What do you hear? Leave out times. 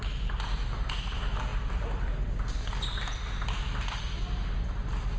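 Table tennis rally: the ball clicks sharply off the bats and the table at an irregular pace, over a steady low hum in a large hall.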